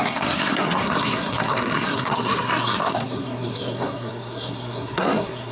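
Water poured from a plastic measuring jug into a toy blender's plastic jar, splashing and trickling until it stops about two and a half seconds in. A single sharp knock follows near the end as the jug is set down on the table.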